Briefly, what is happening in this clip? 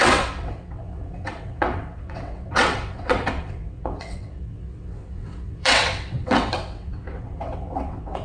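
Irregular clicks, taps and knocks of small hardware being handled and fitted by hand at the steering linkage inside an RC hydroplane's wooden hull.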